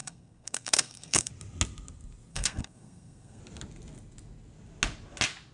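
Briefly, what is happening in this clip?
Cardboard and plastic packaging being opened and handled as a mini workstation is lifted out of its box.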